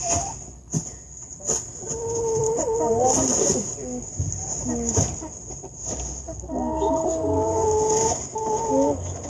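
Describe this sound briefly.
Domestic hen clucking in three bouts of short pitched calls.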